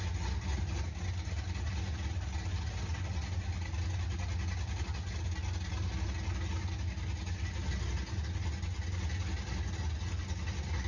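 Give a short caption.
427 LSX V8 engine idling steadily, being left to run at idle for a few minutes, its sound mostly low and even.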